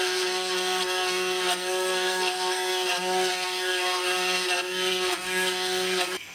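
Router spindle on a homemade CNC machine running at a steady pitch while its bit mills a hole in 4 mm acrylic plate. The whine cuts out briefly near the end.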